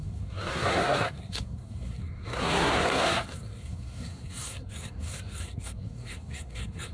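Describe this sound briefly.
Stiff-bristled paintbrush scrubbing paint onto a rough cast concrete statue, bristles scratching over the textured surface in quick, short strokes.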